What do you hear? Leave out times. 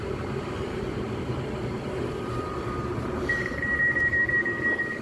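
A standing passenger train hums steadily.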